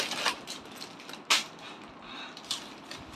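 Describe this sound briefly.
Clear plastic bags crinkling and rustling in irregular bursts as a small child pulls and handles them.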